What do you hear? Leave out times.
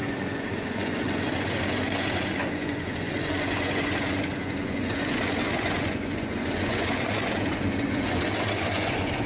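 Class 37 diesel locomotive running light and drawing slowly closer, its engine note growing steadily louder.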